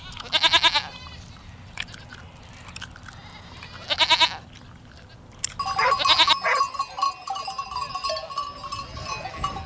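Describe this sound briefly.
Goats bleating.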